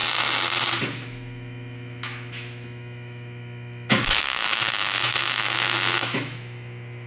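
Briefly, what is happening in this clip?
MIG welder laying two short plug welds on the steel floor-pan brackets to stand in for spot welds: two bursts of arc noise.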